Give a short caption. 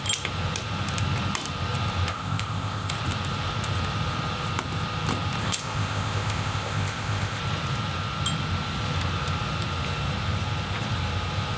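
Small precision screwdriver backing tiny screws out of a laptop motherboard, with scattered light clicks and clinks of small screws and tools being set down. A steady low hum runs underneath.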